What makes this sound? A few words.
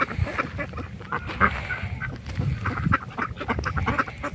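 duck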